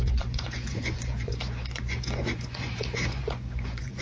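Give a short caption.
A cat chewing food from a small ceramic bowl: faint, quick, irregular clicks of eating.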